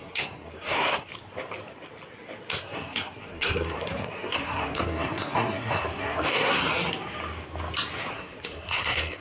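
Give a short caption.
Close-miked eating of dahi pakhala (rice soaked in curd water) by hand: wet chewing and crunching of mouthfuls, with a few louder crunches and the wet sounds of fingers working the rice in a steel bowl.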